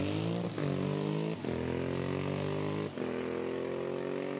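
Custom Triumph Thruxton-based parallel-twin motorcycle accelerating hard from a standing start in a sprint run. Its engine pitch climbs and drops at each upshift, three gear changes about a second apart.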